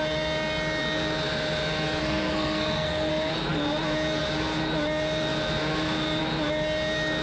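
Router spindle on a Shapeoko CNC machine running with a steady whine while it cuts a round pocket into a wooden block. The pitch dips briefly a few times, about every second or two.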